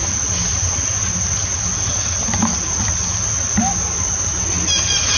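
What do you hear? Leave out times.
Insects droning steadily at one high pitch, with short high-pitched calls breaking in about half a dozen times.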